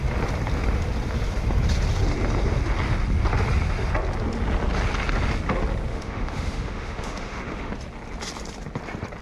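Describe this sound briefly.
Wind buffeting the camera microphone of a mountain biker riding down a trail, with a few knocks and rattles from the bike over the ground.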